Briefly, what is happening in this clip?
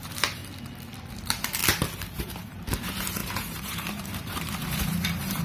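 Plastic packaging, a polythene bag and a foam protective sheet, crinkling and rustling in irregular bursts as it is pulled off a circuit board, with a few sharp crackles.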